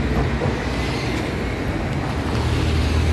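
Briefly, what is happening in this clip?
Road traffic on a multi-lane city road: a steady rumble and hiss of car tyres and engines as cars pass.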